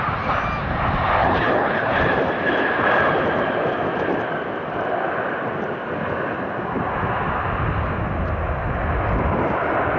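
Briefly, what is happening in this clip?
Boeing 737-400's CFM56 jet engines during the landing roll.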